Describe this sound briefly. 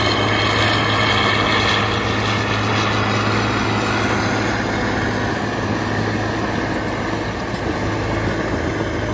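FiatAllis FA 200 crawler tractor's diesel engine running steadily under load as it pulls a disc harrow through stubble soil.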